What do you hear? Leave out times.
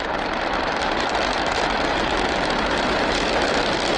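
SpaceX Starship SN9's three Raptor methane–oxygen rocket engines firing during liftoff and climb.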